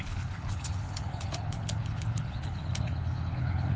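Spinning reel clicking in quick irregular runs as a channel catfish is reeled in and lifted out of the water, over a steady low rumble.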